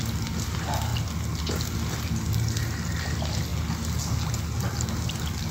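Heavy rain pouring down, with many individual drops ticking close by over a steady low rumble.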